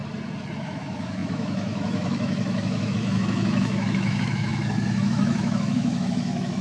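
A motor vehicle engine running steadily, slowly growing louder, then cutting off suddenly near the end.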